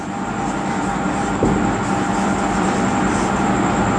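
Steady rumbling noise with a faint hum, like a passing vehicle, growing louder over the first second or two and then holding, with one sharp click about one and a half seconds in.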